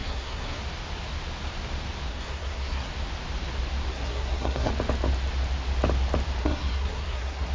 tiny area between old river bed and the canal, with still water in the middle, encased with old poplar trees